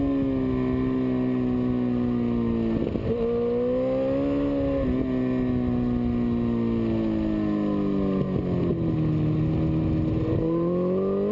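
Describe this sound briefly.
Dyno-tuned Suzuki GSX-R1000 inline-four sportbike engine at racing speed, heard from the bike itself.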